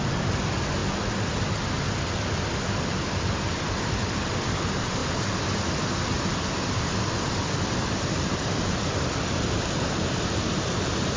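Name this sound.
waterfall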